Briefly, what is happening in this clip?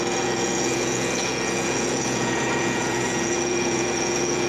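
TYM T264 compact tractor running under load, driving a rear PTO rotary tiller through muddy garden soil: a steady engine and machine drone with a constant high whine over it.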